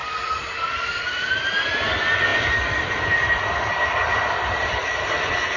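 Jet airliner engines running, a whine rising in pitch over the first two seconds or so as the engines spool up, then holding steady over a low rumble that grows louder.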